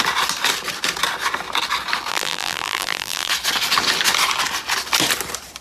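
Paper rustling and crinkling as cards and tags are pushed into a brown paper-sack pocket of a handmade notebook, with scattered small clicks and one sharper tap about five seconds in.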